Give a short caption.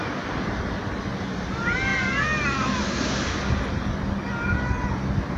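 Domestic cats yowling at each other in a fight standoff, with drawn-out wavering growl-yowls in three bouts.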